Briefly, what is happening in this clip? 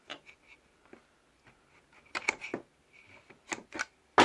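Irregular clicks, taps and knocks of things being handled and set down.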